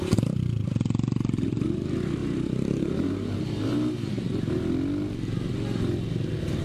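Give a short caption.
Dirt bike engine running, its pitch rising and falling as the throttle is worked.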